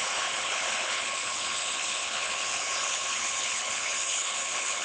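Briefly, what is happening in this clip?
Small electric belt sander switched on, its motor whining up to speed and running steadily with a grinding hiss as the cut ends of metal threaded rods are held against the belt to deburr them.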